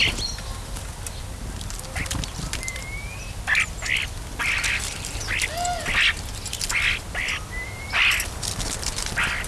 Luttons, UK - starlings on bird feeders ...
starlings on bird feeders ... open lavalier mic clipped to bush ... recorded in mono ... calls from collared dove ... blackbird ... dunnock ... greenfinch ... some background noise ...
31 December 2016, 08:30